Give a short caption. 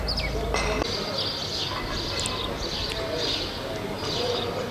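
Small birds chirping repeatedly in outdoor street ambience.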